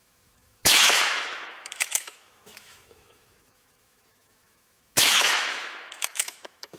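Two shots from an FN Browning Trombone .22 LR pump-action rifle, about four seconds apart. About a second after each shot comes a quick run of clicks as the pump slide is worked to eject the case and chamber the next round.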